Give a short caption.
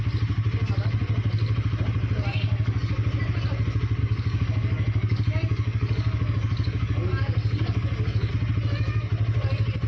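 Bajaj Pulsar N160's single-cylinder engine idling steadily, a low even putter.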